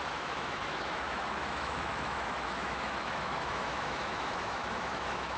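A mini bike's 168cc single-cylinder four-stroke engine running steadily at a distance as the bike rides away.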